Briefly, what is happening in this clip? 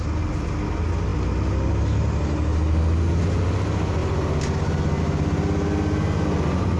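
Diesel engine of a Transbus ALX400 Trident double-decker bus heard from inside the passenger saloon. It runs steadily at idle.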